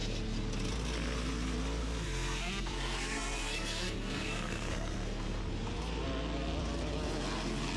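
Off-road motocross motorcycles racing, engines revving up and down, with the pitch rising and falling most plainly around the middle.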